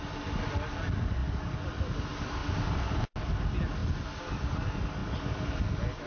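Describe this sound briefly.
Wind rushing over the microphone on a boat under way on choppy water, a steady, fluttering low rumble.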